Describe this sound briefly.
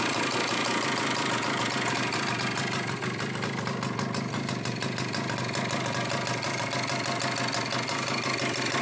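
Garelli Monza GT moped's small two-stroke engine starting up: a few clicks.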